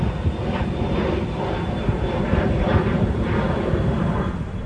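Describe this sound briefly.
Small business jet climbing out after takeoff: steady jet engine noise with a thin high whine that slowly falls in pitch, growing gradually louder.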